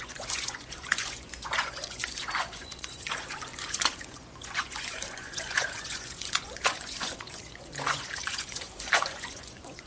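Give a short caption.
Water splashing and trickling in a plastic basin as hands wash a puppy, scooping and rubbing water over its coat in irregular splashes.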